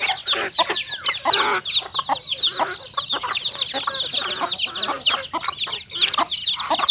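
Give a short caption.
Feeding flock of chickens with chicks: an unbroken run of rapid, high, falling peeps with clucking beneath.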